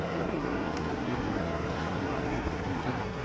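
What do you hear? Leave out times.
FR450GP race motorcycle's engine running hard at high revs, heard onboard under wind rush.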